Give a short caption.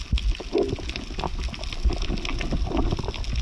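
Underwater ambience picked up by a submerged camera: a steady faint hiss with scattered small clicks and crackles.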